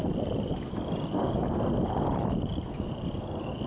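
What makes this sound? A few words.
thunder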